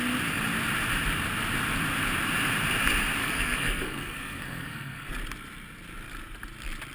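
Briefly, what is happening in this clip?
Motocross bike engine revving up and down again and again as the rider accelerates and backs off along a dirt track, over a steady rushing hiss.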